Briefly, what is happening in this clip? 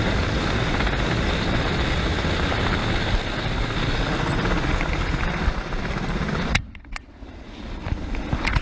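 Mi-8MTV helicopter hovering just overhead: loud, steady noise of its rotor and twin turboshaft engines, with the rotor wash buffeting the microphone.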